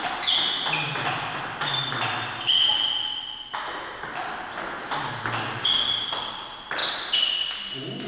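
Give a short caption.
Table tennis ball clicking back and forth between bats and table in quick runs of rallies, with pauses between points. Short high squeaks come in among the strokes.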